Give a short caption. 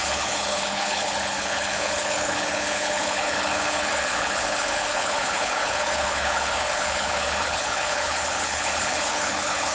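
CNC router spindle running steadily while carving wood: a continuous high whine and hiss.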